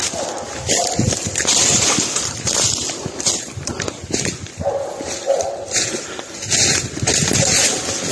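Footsteps and brush rustling from someone moving quickly through forest undergrowth, in irregular steps and swishes. A faint pitched call sounds briefly near the start and again for about a second midway.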